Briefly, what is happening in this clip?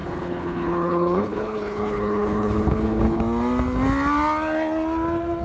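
A high-revving engine accelerating hard through the gears, its pitch climbing and dropping back at each shift. This happens several times.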